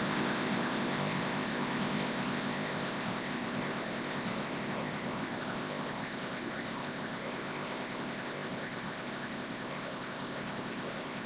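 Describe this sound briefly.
Plaza fountain with a ring of many vertical water jets splashing down into its wide basin.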